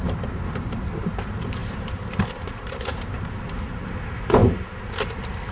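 A car door is opened with a few light clicks and rattles, then a short, louder thump about three-quarters of the way through, over a steady low background rumble.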